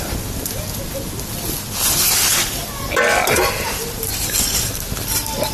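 Burning dry-grass and reed-flower tinder bundle crackling faintly, with a brief hissing flare about one and a half seconds in. A little past the middle comes a short call of about half a second, the loudest sound.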